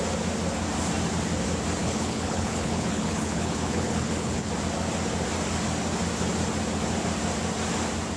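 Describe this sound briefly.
Boat engine running steadily under way, with a constant hiss of wind on the microphone and water rushing past the hull.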